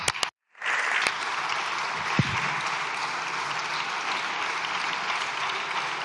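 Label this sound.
applause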